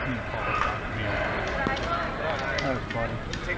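One sharp knock of a softball pitch arriving at home plate about two seconds in, over the chatter of players and spectators.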